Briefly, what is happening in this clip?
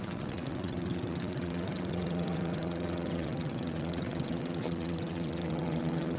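An engine idling steadily.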